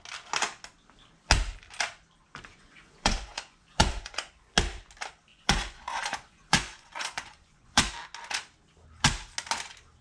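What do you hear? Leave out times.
La Sportiva hiking boots stomping on an old plastic portable radio, cracking and crushing its casing.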